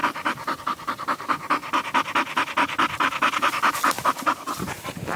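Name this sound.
dog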